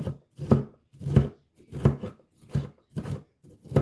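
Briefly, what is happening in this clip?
Kitchen knife chopping green bell pepper on a cutting board.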